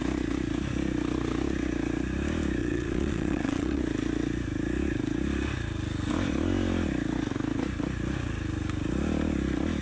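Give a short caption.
KTM 450 XC-F dirt bike's single-cylinder four-stroke engine running loud as the rider opens and closes the throttle on a rough trail, with occasional knocks and clatter from the bike over the ground.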